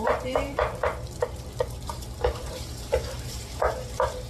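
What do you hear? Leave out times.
Two wooden spatulas tossing fried rice in an electric skillet: irregular clacks and scrapes of wood against the pan, over a faint sizzle of the rice frying.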